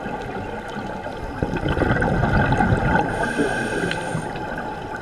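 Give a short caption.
Underwater recording of a scuba diver's regulator breathing.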